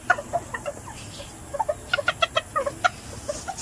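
Serama bantam chickens clucking: short notes scattered throughout, with a quick run of them a little past two seconds in.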